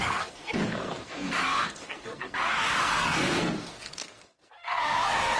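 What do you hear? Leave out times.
A brown bear and a cougar fighting.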